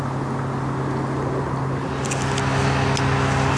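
Steady low droning hum, with a few short sharp clicks about two seconds in.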